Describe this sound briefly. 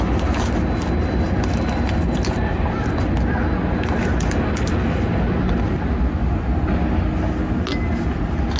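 Snack packaging crinkling and crackling as it is handled.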